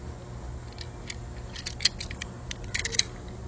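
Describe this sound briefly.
Small clicks and taps from a 1/64-scale Tomica die-cast Toyota C-HR being turned over and handled in the fingers. They come in several short clusters, over a low steady hum.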